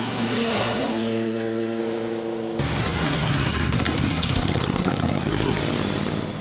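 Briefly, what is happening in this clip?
Motorcycle engines revving and passing through corners, one bike after another, their pitch rising as they accelerate.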